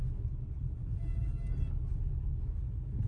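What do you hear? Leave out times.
Car interior rumble while driving over a rough, unpaved dirt road: a steady, loud low rumble of tyres and road, with occasional faint knocks as the car jolts over bumps.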